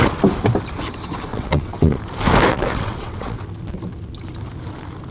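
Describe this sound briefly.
Plastic sheeting rustling and knocking against the microphone.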